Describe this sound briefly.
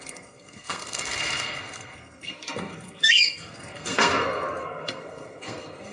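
Lovebird bathing in a clay water pot, splashing and fluttering its wings.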